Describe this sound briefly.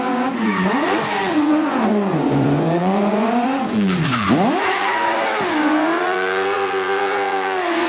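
Modified Smart ForTwo's engine revving hard and falling back over and over.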